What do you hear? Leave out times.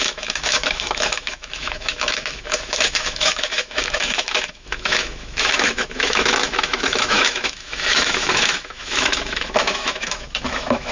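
Gift wrapping crinkling and rustling as a present is pulled open by hand: a continuous crackle with a few short pauses.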